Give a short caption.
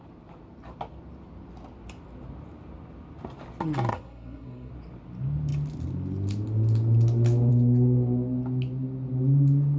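Snow crab leg shells being cracked and snapped by hand, giving scattered sharp clicks and cracks.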